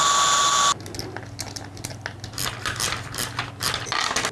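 Bosch cordless drill running steadily, then stopping abruptly about a second in. After it, light clicks and small clatter of laser-cut wooden parts and screws being handled.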